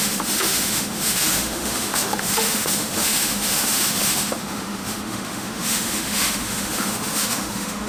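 A hand in a plastic bag tossing squid pieces through frying flour in a metal bowl: crinkling plastic with irregular soft knocks and rustles. A steady low hum runs underneath.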